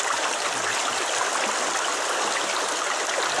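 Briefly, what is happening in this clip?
Shallow rocky river flowing steadily over riffles, with a few brief sharp sounds.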